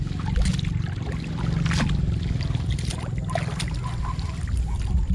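Water sloshing and splashing as a long-handled shrimp scoop net is worked through shallow river water and lifted, with scattered short splashes, over a steady low rumble. A sudden thump comes about half a second in.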